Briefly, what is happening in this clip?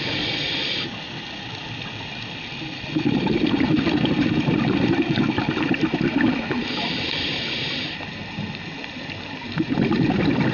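A scuba diver's breathing through a regulator underwater.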